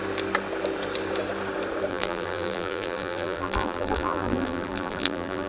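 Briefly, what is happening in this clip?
Underwater sound picked up by the diver's camera.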